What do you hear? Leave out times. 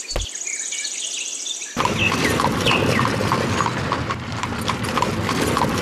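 Horse hooves clip-clopping in a quick even rhythm in two short runs, over high bird chirps.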